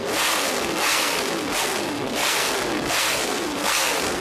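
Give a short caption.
Ducati Streetfighter V4S's 1103 cc V4 engine revved on its stand in quick throttle blips, each a sharp rise and fall in pitch.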